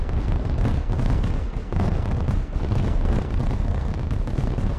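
Fireworks display: a loud, dense, unbroken barrage of booms and crackling bursts.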